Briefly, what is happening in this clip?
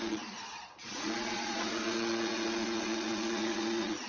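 Kawasaki ACK 302 pressure washer running with a steady hum and the hiss of its spray.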